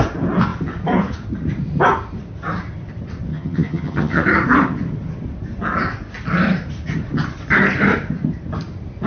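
Two Yorkshire terriers play-fighting, making short bursts of dog vocal sound every second or two, loudest at the start and again near the end.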